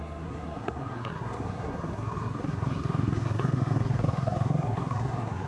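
A passing motor vehicle's engine: a low rumble that swells to its loudest about two and a half to four and a half seconds in, then eases off. A single sharp click sounds about half a second in.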